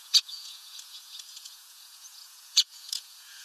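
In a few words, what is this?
woodpecker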